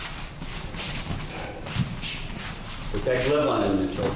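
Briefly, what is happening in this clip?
Bare feet shuffling and stepping on padded training mats as boxers move around in a slipping drill, with scattered soft taps.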